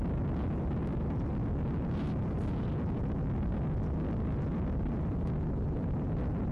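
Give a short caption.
Airbus A319 jet engines at takeoff power with runway rumble during the takeoff roll, heard from inside the cabin over the wing: a steady loud noise, heavily distorted by an overloaded microphone.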